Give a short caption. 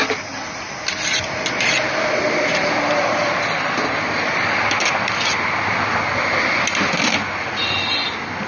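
Highway traffic passing, its noise swelling and fading as vehicles go by.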